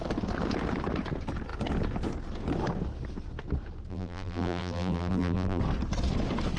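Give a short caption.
Cardboard boxes and plastic packaging rustling, crinkling and scraping as they are handled and shifted in a dumpster, with many irregular knocks and thuds.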